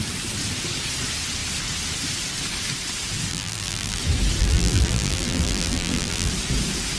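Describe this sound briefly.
Steady rain with thunder.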